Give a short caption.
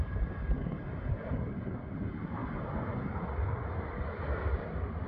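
Jet engines of an Airbus A319-111 running during its landing roll just after touchdown.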